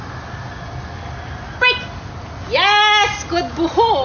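A young Nova Scotia duck tolling retriever vocalizing in excitement: a short high yip just before two seconds in, then a louder, drawn-out whining cry about three seconds in, followed by a few small sounds.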